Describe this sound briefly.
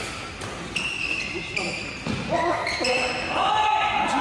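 Badminton doubles rallies: sharp repeated smacks of rackets striking the shuttlecock, with court shoes squeaking on the mat as the players lunge and turn.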